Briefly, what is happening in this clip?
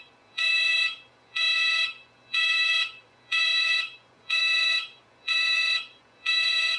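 Gent fire alarm sounder in a ceiling-mounted S-Quad detector head, activated in a device test.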